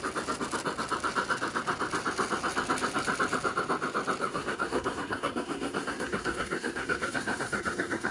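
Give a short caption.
Piko BR 24 G-scale model steam locomotive running under battery radio control, its MyLocosound sound card playing a steady, fast steam chuff.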